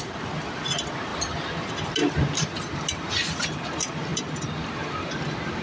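Lovebirds shifting about in a wire cage: faint scattered ticks and taps over a low hum, with one louder knock about two seconds in.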